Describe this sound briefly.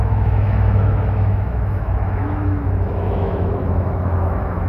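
Steady low rumble of road traffic, engines and tyres running without a break.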